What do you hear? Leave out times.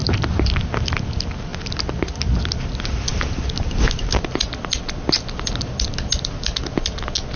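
A month-old kitten eating dry cat kibble in water, chewing and crunching with many small sharp clicks of its teeth on the pellets.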